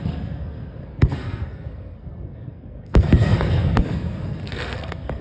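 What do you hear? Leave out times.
Aerial firework shells bursting overhead.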